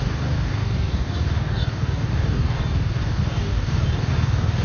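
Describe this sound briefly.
Dense street traffic of motorbikes and cars: a steady low rumble of engines and tyres.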